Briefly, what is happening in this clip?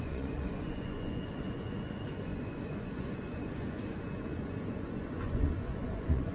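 Inside an R160 subway car as it brakes into a station: steady rumble of steel wheels on rail.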